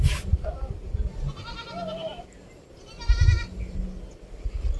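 Goats bleating twice, a fainter call about one and a half seconds in and a louder one a little past three seconds.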